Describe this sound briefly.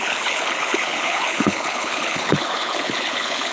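Shallow rocky creek running steadily over stones and a small cascade, a continuous rushing babble.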